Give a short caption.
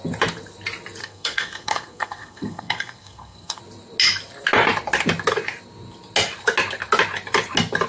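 Metal spoon stirring in a small glass mug, clinking and scraping against the glass over and over as powdered milk is dissolved in water.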